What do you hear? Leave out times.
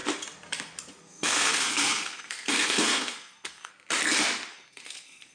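Cowboy boots stomping on and grinding model train buildings, crunching and crackling the broken pieces underfoot in a long run of irregular stomps.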